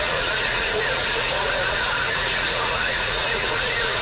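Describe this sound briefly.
CB radio speaker carrying a strong incoming signal: loud, garbled voices that cannot be made out, buried under steady static and whining tones.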